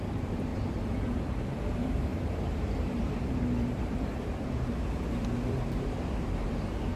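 Steady low rumble of nearby motor traffic, with a faint wavering engine hum.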